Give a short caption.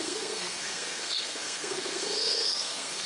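Wild birds chirping and trilling, with short, high calls scattered throughout.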